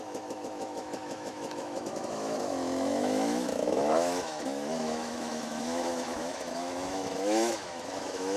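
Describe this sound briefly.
Dirt bike engine under way on a rough trail, revving up and down through the gears with a rising pitch on each pull.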